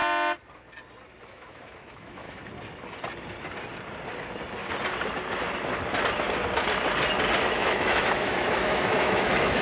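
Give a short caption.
Diesel locomotive air horn blowing the grade-crossing signal: two long blasts, a short one and a final long one. After it the locomotive's diesel engine grows steadily louder as it draws near and passes, with wheels clicking over the rail joints.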